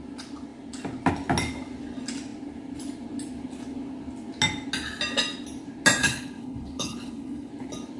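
Metal forks and spoons clinking and scraping against ceramic bowls while eating, in irregular light clinks with a few louder ones.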